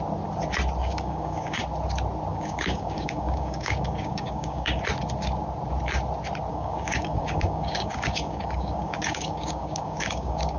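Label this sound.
silicone mould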